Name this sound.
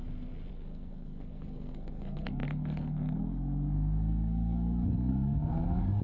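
car exhaust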